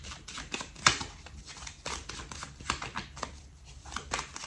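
A deck of tarot cards being shuffled and handled to draw a card: a run of light, irregular clicks and flicks, with sharper snaps about a second in and near the end.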